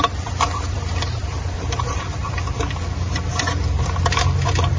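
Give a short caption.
Scattered small clicks and taps of wiring and plastic connectors being handled and pushed up into an e-bike's controller housing, over a steady low hum.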